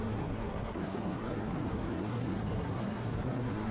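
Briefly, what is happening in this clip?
Large ocean surf breaking steadily: a continuous wash of waves and whitewash from a hurricane swell.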